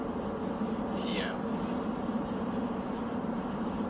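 Steady engine and road drone heard inside a moving car's cabin, with one short falling high-pitched sound about a second in.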